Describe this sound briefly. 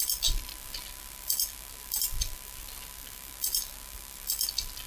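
Light, sharp clicks of a computer mouse and keyboard at an irregular pace, often in quick pairs, as mesh vertices are selected and faces filled. A faint steady high tone runs underneath.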